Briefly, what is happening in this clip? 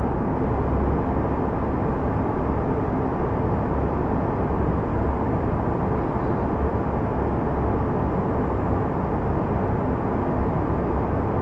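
Steady cabin noise inside a Canadair CRJ200 regional jet in flight: the even rush of airflow and its two rear-mounted GE CF34 turbofans, with a faint steady hum underneath.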